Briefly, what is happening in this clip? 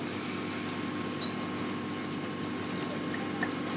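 Small aquarium pump running with a steady low hum and faint water bubbling, with a few faint ticks.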